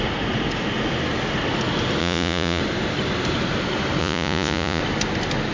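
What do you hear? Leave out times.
Steady road noise heard inside a moving car's cabin: engine and tyres on a wet road, with a few faint clicks.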